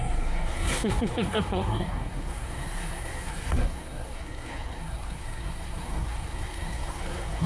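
Street noise with a steady low traffic rumble, a brief voice about half a second in, and a single sharp thump about three and a half seconds in.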